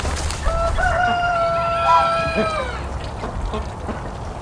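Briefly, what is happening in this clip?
Rooster crowing.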